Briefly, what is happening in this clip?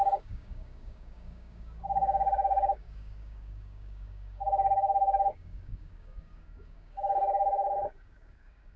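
Telephone ringing.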